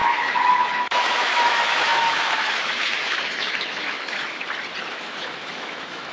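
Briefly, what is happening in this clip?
Audience applauding.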